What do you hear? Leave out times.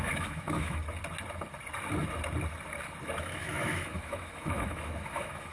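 Wind and water noise aboard a Thistle sailing dinghy under way: irregular low surges as water rushes and slaps along the hull and wind buffets the microphone, with a few sharp knocks.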